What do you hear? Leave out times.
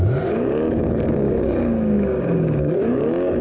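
Audi C8 RS7's twin-turbo V8 free-revving again and again through a Fi valvetronic catback and catless downpipe with the valves open.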